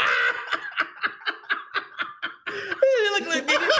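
Men laughing hard: a voiced burst of laughter, then a run of short breathy wheezing pulses at about five a second, and another voiced laugh near the end.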